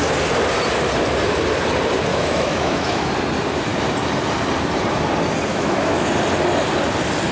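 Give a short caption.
Autorack freight cars rolling past close by, their steel wheels running on the rails in a steady loud noise.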